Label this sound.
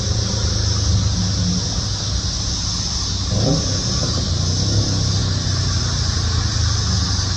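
vehicle engine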